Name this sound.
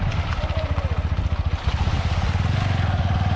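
motorcycle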